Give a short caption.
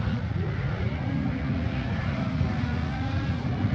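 Several racing snowmobile engines running hard at once, their overlapping pitches wavering up and down as the sleds accelerate around the track.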